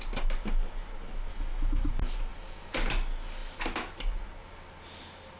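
Plastic clicks and snaps as the front dust filter of a Fractal Design Define R5 case is unclipped and pulled off. A few light clicks come first, then sharper snaps about three and four seconds in.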